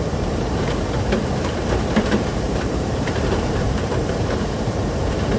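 Steady rush of a rain-swollen, muddy stream pouring over a stone weir, with a few faint scattered ticks.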